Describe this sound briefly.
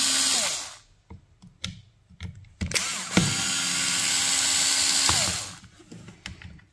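Parkside PSSA 4 B2 cordless screwdriver driving screws into a plastic tool housing.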